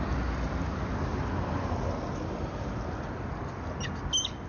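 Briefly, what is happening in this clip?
Road traffic going by: a low rumble of passing cars that swells and fades several times.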